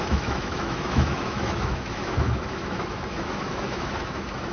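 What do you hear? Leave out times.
Heavy thunderstorm rain drumming on a car's roof and windshield, heard from inside the cabin.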